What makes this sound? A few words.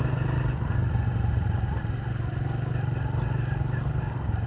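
vehicle engine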